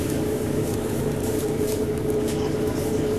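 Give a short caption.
LiAZ-4292.60 city bus's diesel engine idling while the bus stands still, heard from inside the cabin: a steady low rumble with a constant high hum over it.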